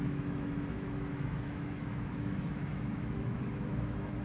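Steady car cabin noise: engine hum and road noise from inside a moving car.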